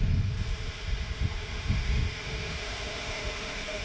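3DR Solo quadcopter's rotors humming steadily in flight, the hum shifting a little higher past the middle as it moves. Wind rumbles on the microphone, strongest in the first half.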